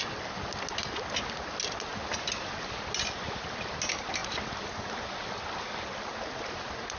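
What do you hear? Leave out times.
Small wood fire of split kindling and twigs burning: a steady rush of flames with irregular sharp crackles and pops.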